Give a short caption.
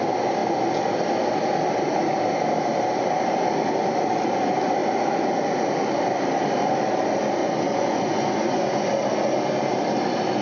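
Propane burner running with a steady rushing hiss as it preheats the hot bulb of a Lanz Bulldog 1506's single-cylinder engine for starting.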